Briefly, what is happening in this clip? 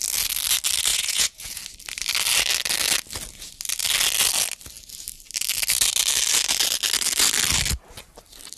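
Wide black hook-and-loop (Velcro) strips peeled apart again and again close to the microphone: a crisp, crunchy ripping.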